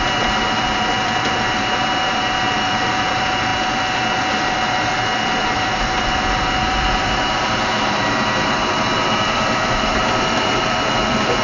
Fangyuan Township, Changhua County - in the Pig workshop
in the Pig workshop, Dogs barking, Feed delivery piping voice, Zoom H6